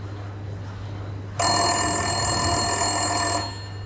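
A telephone ringing: one ring of about two seconds that starts and stops abruptly, over a steady low hum.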